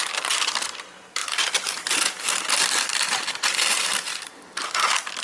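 Kraft wrapping paper crinkling and rustling as hands unfold it. It comes in three spells, broken by brief pauses about a second in and again about four and a half seconds in.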